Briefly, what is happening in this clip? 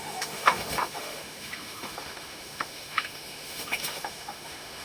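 Thin bamboo slats clicking and tapping against each other and against the bamboo bed frame as they are picked up and slotted into the frame's panel.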